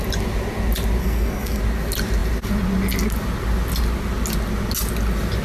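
Someone biting into and chewing a crisp slice of green fruit, with scattered crunchy clicks of the bites and chews.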